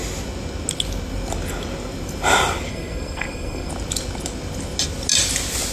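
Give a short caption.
A person chewing mouthfuls of chunky mushroom soup close to the microphone, with small clicks of a spoon against the bowl.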